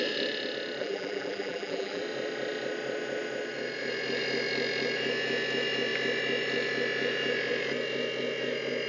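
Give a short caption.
Electric hydraulic pump of a LESU 8x8 RC truck's model crane running steadily, a whine over a fast buzzing pulse, as the crane works its cylinders and hook.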